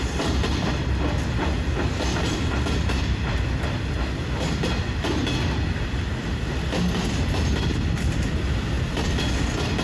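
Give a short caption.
Long freight train of open box wagons passing close by: a loud, steady rumble with frequent clicks and clanks of wheels clattering over the rails.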